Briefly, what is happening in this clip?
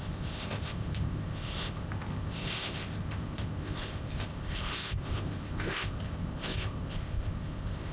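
Soft rustling of a cloth drawstring bag as a card deck is slid inside and the jute cord is drawn to close it.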